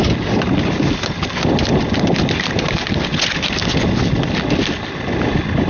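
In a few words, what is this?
wind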